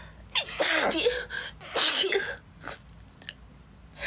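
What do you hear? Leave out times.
A woman's sneezing fit from a cold: a dozen or more sneezes in quick succession.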